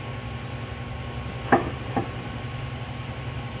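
A carved calcite piece set down on a workbench: a sharp knock a little under two seconds in and a softer one about half a second later, over a steady low hum of room noise.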